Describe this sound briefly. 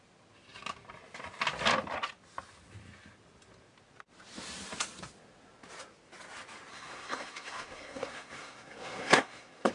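Newspaper rustling and crinkling as it is handled, in irregular crackles.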